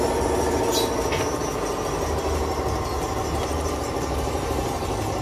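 Model Cat D11 bulldozer running as it drives off on its tracks: a steady mechanical hum with an uneven low pulsing underneath.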